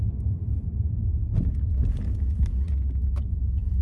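Steady low rumble of a car on the move, heard from inside the cabin, with a brief rush of noise and a few faint clicks around the middle.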